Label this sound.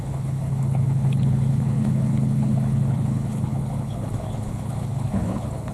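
engine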